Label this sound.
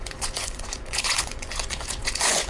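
foil wrapper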